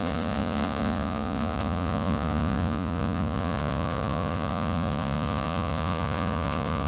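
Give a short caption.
Hyundai Robex crawler excavator's diesel engine running steadily.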